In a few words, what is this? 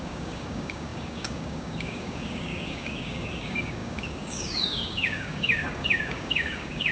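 bird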